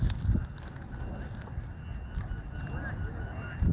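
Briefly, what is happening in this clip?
Low rumble of wind on the microphone with scattered sharp knocks and background voices, over a faint repeating high beep from the beep baseball.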